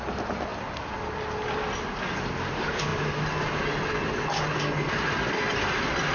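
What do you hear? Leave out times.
1922 steeple-cab electric locomotive rolling slowly closer, its wheels clicking over rail joints.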